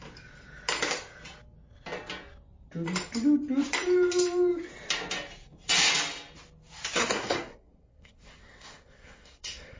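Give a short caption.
Loose steel pieces, angle iron and a wire barbecue grill grate, clanking and clinking as they are picked up and set down on a workbench. The clanks come in irregular strikes throughout, a few of them ringing briefly.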